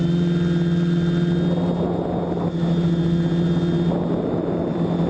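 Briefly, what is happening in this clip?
Electric motors and propellers of an FPV multirotor drone, heard from its onboard camera.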